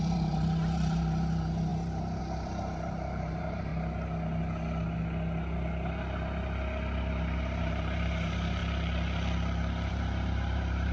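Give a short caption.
A Gator-Tail GTR 37 XD surface-drive mud motor's V-twin engine running flat out, driving an 18-foot aluminum SeaArk mud boat on a top-speed run.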